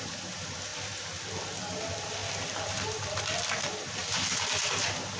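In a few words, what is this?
frying food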